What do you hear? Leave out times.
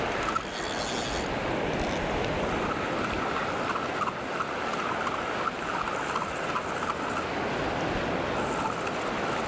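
Surf washing on the beach, with steady wind rumbling on the microphone.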